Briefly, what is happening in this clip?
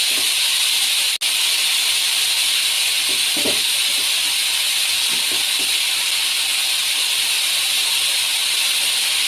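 Minced meat with onions, garlic and ginger sizzling in hot oil in a metal pot, a steady hiss.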